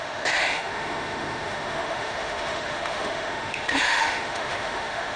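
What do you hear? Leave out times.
A toddler chewing a raw onion lets out three short, breathy gasps, over a steady background hum.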